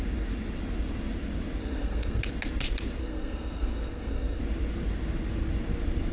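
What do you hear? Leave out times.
Distant diesel locomotive running as it approaches: a low, steady rumble.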